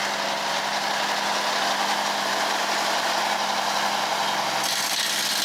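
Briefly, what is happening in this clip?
1982 Mack R Model diesel truck engine running as the bare rolloff chassis pulls away and drives past.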